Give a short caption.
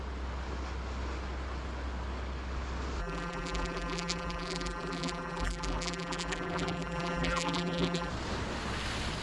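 Sea swells surging and washing over a rocky reef edge, building up in several loud washes, with wind rumbling on the microphone.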